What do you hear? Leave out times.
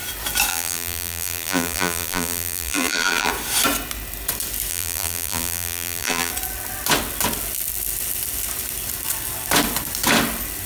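Egg-and-cheese bread sandwich frying in a nonstick pan with a faint sizzle. A metal spatula and a wooden utensil knock and scrape against the pan at irregular moments as the sandwich is pressed and flipped.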